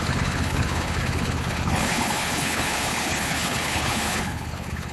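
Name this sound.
lawn tractor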